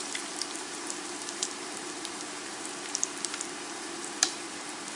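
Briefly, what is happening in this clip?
Chickpea burger patties shallow-frying in grape seed oil in a nonstick skillet: a steady sizzle with scattered sharp spits and crackles.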